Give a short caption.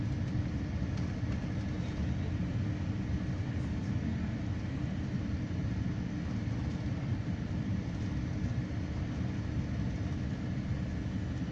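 Cabin noise inside an Air Canada Boeing 787 with GE GEnx-1B engines on approach: a steady, deep rumble of engines and airflow with a faint steady high whine over it.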